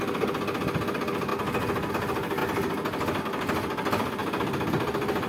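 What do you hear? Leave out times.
Farmtrac tractor's diesel engine running steadily while the tractor is driven, heard from the driver's seat.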